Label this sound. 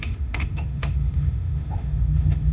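handling clicks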